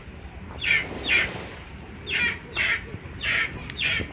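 A bird calling repeatedly in short calls, mostly in pairs, about every second and a half.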